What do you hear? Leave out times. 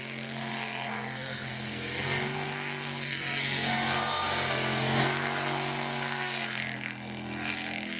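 V8 jet sprint boat engine running hard, its pitch rising and falling again and again as the throttle comes on and off through the course's turns, over a hiss of water jet and spray.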